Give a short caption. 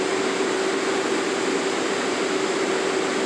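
Subway car standing in the station with its doors open, its air-conditioning and on-board equipment running: a steady rushing noise with one constant hum tone.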